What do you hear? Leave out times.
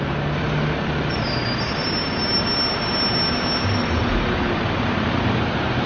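Steady city traffic noise, a constant hum of road traffic.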